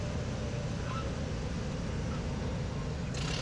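Pitts S-1S biplane's engine running at low power during a landing, a steady low rumble mixed with wind rush, heard from inside the cockpit. About three seconds in, a louder rushing hiss rises over it.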